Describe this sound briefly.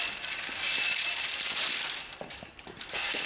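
Dry bamboo slats of a hand-made bamboo mat rattling and clacking against each other as they are handled, a dense run of small clicks that swells and fades.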